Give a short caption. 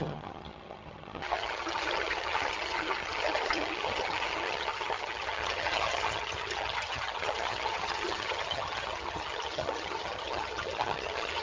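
Small woodland brook running and trickling under a log bridge, a steady rush of water whose loudness steps up and down abruptly a few times.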